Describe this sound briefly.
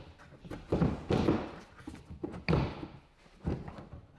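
Loose rear body panel on a Lamborghini Murcielago being pushed down and lifted by hand, knocking against the bodywork in a series of irregular thunks.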